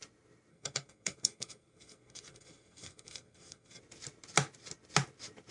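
Kobalt ratcheting screwdriver backing out a captive screw on a laptop's plastic memory-bay cover: sharp, irregular ratchet clicks, a few close together about half a second in and more spaced out near the end.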